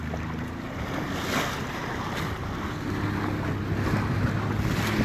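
Motorboat engine running steadily under way as a low hum, with water rushing and splashing along the hull and wind buffeting the microphone; the splashing grows louder near the end.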